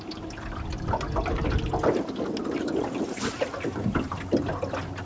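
Water sloshing and lapping against the hull of a small fishing boat, with scattered small splashes and ticks.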